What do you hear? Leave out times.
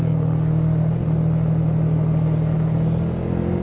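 A classic racing motorcycle engine of up to 500cc, heard onboard, running hard around a circuit. Its pitch climbs and falls with throttle and gear changes.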